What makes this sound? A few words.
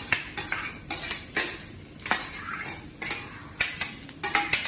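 colander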